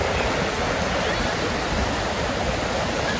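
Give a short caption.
Sea waves washing on the beach: a steady rushing noise.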